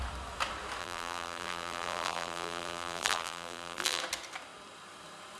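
A few light, irregular clicks and knocks over quiet room tone.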